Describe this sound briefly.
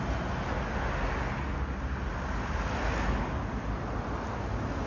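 Steady low rumble of vehicle engines and motorway traffic, with indistinct voices in the background.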